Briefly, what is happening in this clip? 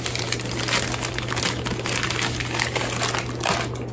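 Packaging crinkling and rustling as hands work at the wrapping on a book.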